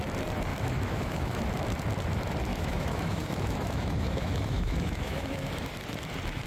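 Heavy rain falling steadily on a car, heard from inside the cabin. It cuts off abruptly near the end.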